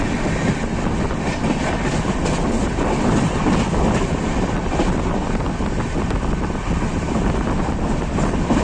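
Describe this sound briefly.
Indian Railways express train running along the track, a loud, steady noise of wheels on rails and coach movement.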